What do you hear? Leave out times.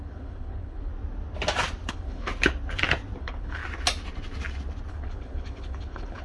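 Packet of powdered sugar handled and shaken over a waffle.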